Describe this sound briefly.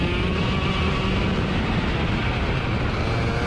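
Racing kart engine heard from on board at speed, its pitch dropping and climbing again several times as the revs fall for corners and rise on the straights.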